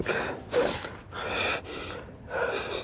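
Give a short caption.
A person close to the microphone gasping and snorting under their breath, in about six short breathy puffs.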